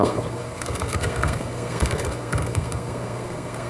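Scattered keystrokes on a computer keyboard: a few light key clicks, with sharper presses about two seconds in and just before the end.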